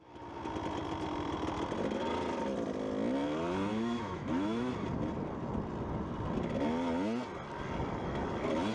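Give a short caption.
Kawasaki KDX220's two-stroke single-cylinder engine running under load as the dirt bike is ridden along a trail, its pitch rising and falling again and again with the throttle, heard close from on the bike.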